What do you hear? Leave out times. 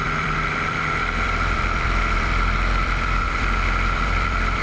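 Light aircraft engine and propeller running steadily.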